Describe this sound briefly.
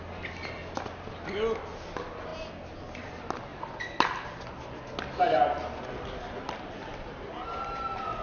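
Pickleball paddles hitting a plastic pickleball during a doubles rally.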